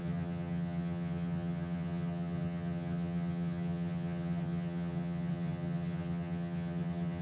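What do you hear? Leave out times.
Hamilton Beach microwave oven running mid-cycle: a steady low hum that does not change.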